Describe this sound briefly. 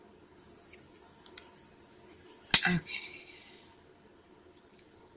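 Wooden stir stick scraping and clicking against a small jar while stirring thick pigment paste: faint scraping with a few sharp taps.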